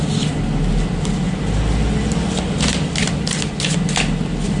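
Tarot deck being shuffled by hand: soft card handling, then a run of quick card slaps in the second half, over a low steady hum.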